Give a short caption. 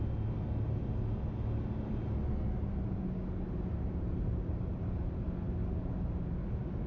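Car engine and tyre rumble heard from inside the cabin while driving.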